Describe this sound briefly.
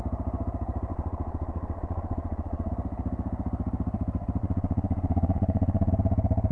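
Yamaha XTZ 660 Ténéré's single-cylinder four-stroke engine idling steadily.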